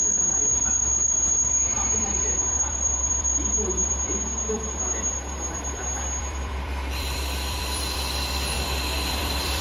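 Diesel railcar of the Ametsuchi tourist train braking into a platform, its brakes giving a steady high-pitched squeal that fades as it slows and stops about six and a half seconds in, as the train comes to a halt. A steady hiss follows, over a low rumble.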